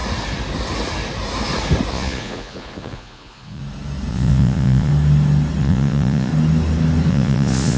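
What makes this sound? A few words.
diesel train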